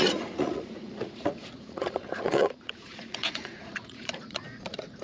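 Knocks, taps and rustles from a freshly caught black crappie being handled on a fishing boat's deck, with one louder scuffle about two and a half seconds in.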